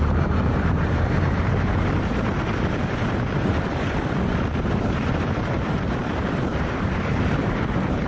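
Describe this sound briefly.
Motorcycle engine running under way with wind rushing over the camera's microphone, a steady low drone as the bike picks up to about 25 mph.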